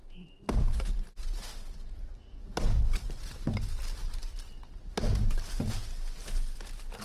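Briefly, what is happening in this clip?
Hatchet chopping into a rotten log.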